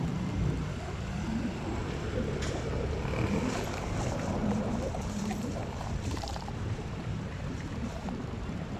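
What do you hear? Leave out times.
Vehicle driving slowly: a steady low engine and road rumble with some wind noise.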